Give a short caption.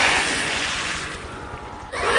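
Traxxas X-Maxx electric RC monster truck running through floodwater: the motor whines and the tyres throw up a hissing spray. The sound swells as the truck comes closer, eases off.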